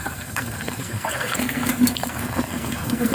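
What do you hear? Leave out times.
Footsteps wading through wet mangrove mud, with scattered sharp clicks and snaps.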